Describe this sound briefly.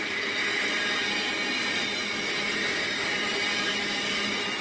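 Container wagons of a long freight train rolling past close by, with steady wheel-on-rail noise and high-pitched wheel squeal.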